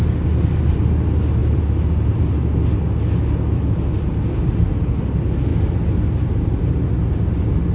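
Car driving at motorway speed: a steady low road and tyre rumble that stops abruptly near the end.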